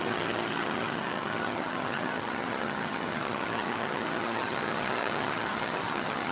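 Steady background noise of city traffic, with a faint low hum running under it.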